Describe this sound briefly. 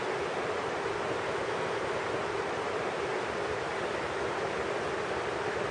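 River rapids: fast water churning white over rocks, giving a loud, steady rush.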